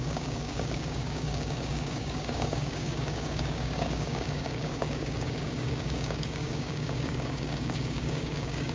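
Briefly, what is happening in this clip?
Beans stewed with chorizo cooking in a frying pan on the stove: a faint, steady bubbling sizzle over a low hum.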